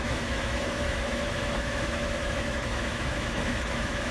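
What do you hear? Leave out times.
Running sound inside an MTR East Rail Line Metro-Cammell (MLR) electric train at steady speed: continuous wheel-and-track rumble with a strong traction-motor hum held at a constant pitch.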